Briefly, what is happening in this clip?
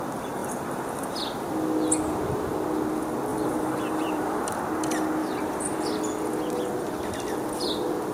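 Small songbirds at a seed feeder giving short, high chip notes, scattered and irregular, over a steady outdoor hiss.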